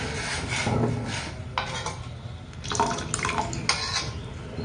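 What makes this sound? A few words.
pouring liquid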